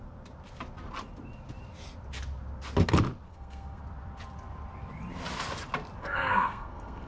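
Plastic parts bins and their contents clattering as they are moved about on the shelves of a service truck's side compartment. Scattered knocks and scrapes, the loudest a sharp double knock about three seconds in.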